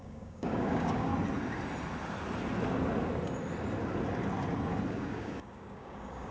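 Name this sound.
traffic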